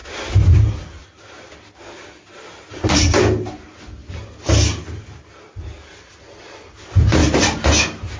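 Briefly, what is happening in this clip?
Boxing gloves smacking and heavy thuds from punches and stepping feet during sparring, in bursts of several quick impacts with quieter pauses between.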